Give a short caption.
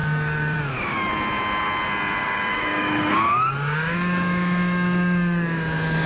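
Sky Surfer RC plane in flight, heard from on board: a steady rush of wind over the airframe.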